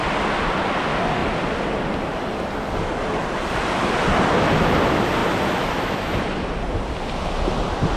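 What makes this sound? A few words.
ocean waves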